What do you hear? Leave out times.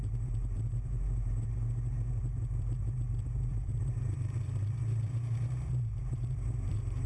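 Big Bear Choppers Titanium chopper's V-twin engine running loud and heavy under way at road speed.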